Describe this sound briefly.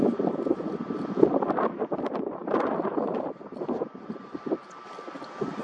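Wind on the microphone, with irregular rustling and knocks from the camera being carried while walking.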